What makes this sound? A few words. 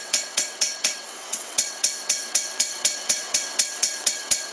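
hammer on anvil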